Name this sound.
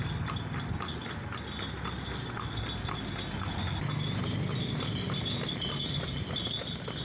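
horse hooves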